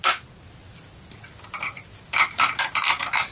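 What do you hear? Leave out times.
Plastic Lego pieces and minifigures clicking and clattering as a hand handles them.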